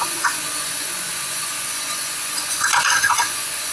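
Small clicks and taps of tools being handled at a microsoldering bench: a few single ticks early, then a louder quick cluster of clicks about two and a half seconds in, over a faint steady hiss.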